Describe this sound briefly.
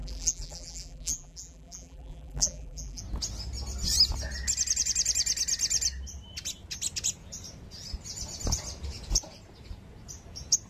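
A caged sogon bird singing vigorously.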